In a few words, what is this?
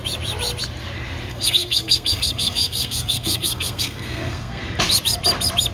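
bird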